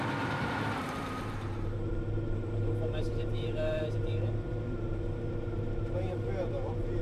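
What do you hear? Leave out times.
John Deere 6R tractor and Schuitemaker Rapide self-loading forage wagon working at a steady load as the wagon's pick-up gathers grass.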